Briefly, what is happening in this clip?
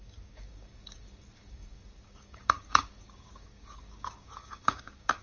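Close-up chewing of crunchy pieces of a baked clay diya, with small crackling crunches throughout.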